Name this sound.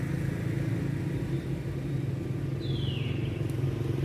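vehicle engine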